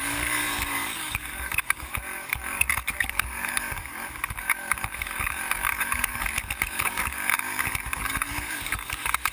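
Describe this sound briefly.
ATV engine running as the quad travels, its pitch rising and falling several times as the throttle is opened and eased off. Short knocks and rattles come through along with it.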